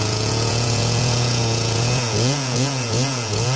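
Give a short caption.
Stihl two-stroke chainsaw being revved.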